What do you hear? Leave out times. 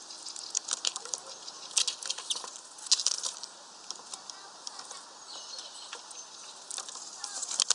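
European greenfinches feeding at a mesh bag of peanuts: a busy, irregular run of pecking clicks, crackles of the bag and wing flutters, with a brief high note or two.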